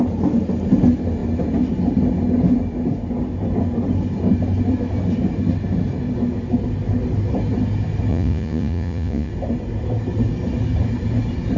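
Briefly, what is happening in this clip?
A train of LNER Mark 4 passenger coaches rolling slowly past along the platform: a steady rumble of wheels on the rails, with irregular clicks and clacks from the wheels over the track.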